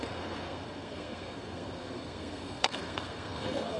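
Steady, even background ambience of the ballpark broadcast, with one short sharp click a little under three seconds in.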